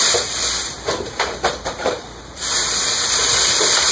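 A few light knocks and clicks of kitchen items being handled, over a steady high hiss that cuts out about a second in and returns after the middle.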